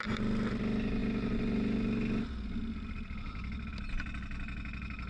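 Can-Am Outlander 850 ATV's V-twin engine running steadily at low speed while plowing snow, easing off about two seconds in.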